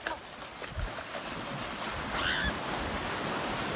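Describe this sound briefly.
Shallow sea surf washing and breaking, with water splashing around legs wading through it, and wind on the microphone.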